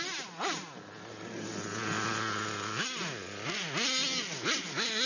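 Traxxas T-Maxx 3.3 nitro RC monster truck's small two-stroke glow engine revving up and down in quick blips, holding a steadier, higher pitch for a couple of seconds in the middle before blipping again.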